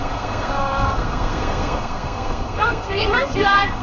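Motorcycle on the move: a steady low rumble of engine and wind noise, with faint voices talking over it about a second in and again near the end.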